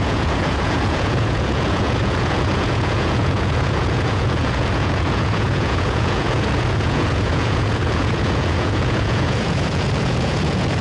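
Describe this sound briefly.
Space Shuttle Main Engine (RS-25), a liquid-hydrogen/liquid-oxygen rocket engine, firing on a test stand: a loud, steady rushing rumble of rocket exhaust, heaviest in the deep bass, holding the same level throughout.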